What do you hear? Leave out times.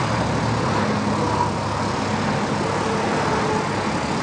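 Steady drone of road traffic and running vehicle engines, an even noise with no sharp events.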